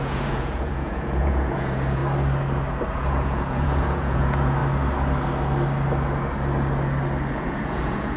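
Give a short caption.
Steady low hum heard from inside a moving cable car cabin as it travels along its cable, with a few light clicks and knocks from the cabin.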